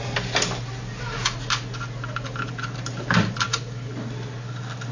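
Small clicks and taps from handling wires and a soldering iron on a circuit board, the sharpest one about three seconds in. A short faint sizzle of solder and flux at the start, over a low steady hum.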